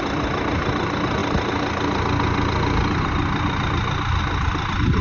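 Farm tractor's diesel engine idling steadily close by, with a brief louder low rumble near the end.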